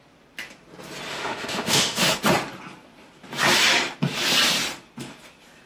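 Knife cutting along the top seam of a cardboard box: three scraping strokes of a second or so each, with a light tap near the start and another near the end.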